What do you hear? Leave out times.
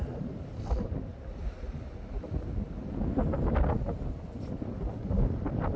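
Strong wind buffeting the microphone, a low uneven noise that swells and drops with the gusts.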